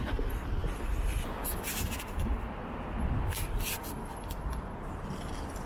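Outdoor ambience of walking on paving: a steady low rumble with a few short scuffs and clicks, about two seconds in and again near the middle.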